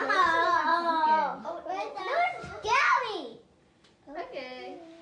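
Young children's voices: loud chattering and vocalizing, with a high squeal that rises and falls about two and a half seconds in, then a brief pause before quieter talk resumes.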